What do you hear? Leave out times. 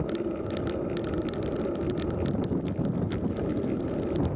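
Road bike rolling on rough, cracked asphalt, heard from a camera on the bike: steady tyre rumble and wind noise with a constant hum and many small rattles and clicks from the road surface.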